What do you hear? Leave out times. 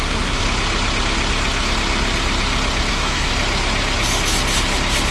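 Small car's engine idling steadily with the air-conditioning compressor running, during a refrigerant charge.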